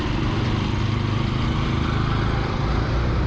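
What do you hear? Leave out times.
Motorcycle riding in town traffic: steady engine and road noise.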